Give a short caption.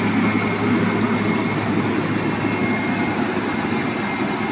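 Caterpillar motor grader's diesel engine running steadily as the machine works through mud.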